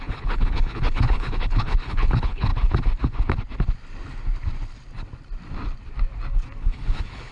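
Wind buffeting the microphone of a body-worn camera, with a constant low rumble and irregular knocks. Small waves are washing up onto the sand. The buffeting and knocking ease about four seconds in.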